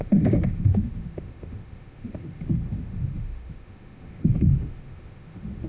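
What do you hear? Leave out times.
Small waves lapping and slapping against a plastic sit-on-top kayak hull, heard through a camera fixed to the kayak as irregular low thuds.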